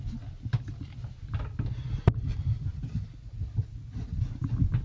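Knocks, scuffs and clicks of someone climbing down a wooden ladder, hands and feet striking the rails and rungs, the sharpest knock a little past the middle, over a steady low rumble.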